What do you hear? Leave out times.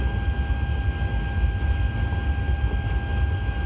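Flight-deck noise of a Boeing 777-300ER taxiing: a steady low rumble with a constant high hum.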